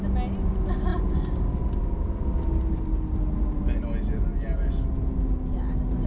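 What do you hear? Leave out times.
Lamborghini Aventador SV's V12 engine running at steady low revs, heard inside the cabin over heavy low road rumble, its pitch drifting only slightly as the car moves slowly.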